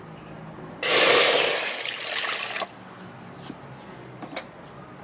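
Water pouring and splashing in an aluminium cooking pot for about two seconds, loudest as it starts and cutting off abruptly, followed by a couple of faint light knocks.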